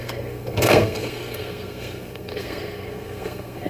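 Microwave oven door popped open with a single sharp clunk about a second in, followed by quiet handling as a bowl of water is set inside.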